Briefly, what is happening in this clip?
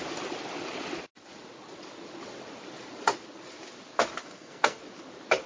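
Rustling of bamboo leaves and dry undergrowth as bamboo stalks are dragged and handled, with sharp knocks of a blade chopping bamboo.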